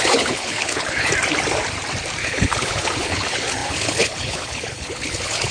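Shallow seawater lapping and trickling around rocks at the water's edge, with a few small sharp splashes.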